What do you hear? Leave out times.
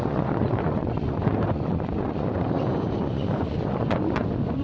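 Wind rushing and buffeting over the microphone of a phone carried on a moving motorcycle, a loud steady noise with a few brief gusts.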